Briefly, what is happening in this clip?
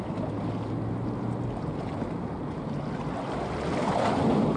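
Steady low engine drone from vessels passing close by on the water, over a constant wash of water and wind noise on the microphone.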